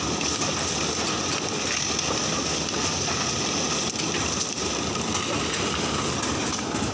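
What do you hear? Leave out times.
Coconut dehusking machine running steadily as coconuts go through its rollers, a dense mechanical noise with a steady high whine. Scattered short knocks sound throughout.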